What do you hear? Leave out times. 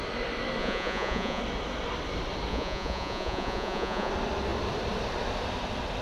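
MTR Light Rail cars at a stop.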